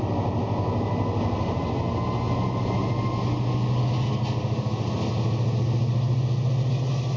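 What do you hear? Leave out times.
MARC commuter train departing: the coaches' wheels rumble along the rails.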